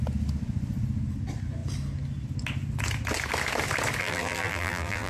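Scattered applause from a small crowd, starting about two and a half seconds in and lasting a couple of seconds, over a steady low rumble.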